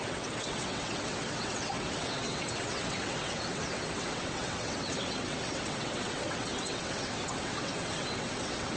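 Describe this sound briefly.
Steady rain falling, with small birds chirping and calling through it in short notes and a few sharp close drips.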